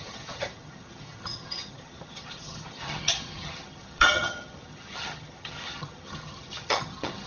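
Glass beer bottles clinking and knocking, with scattered clicks, while a bottle is handled at the refrigerator; one sharp ringing clink about four seconds in is the loudest.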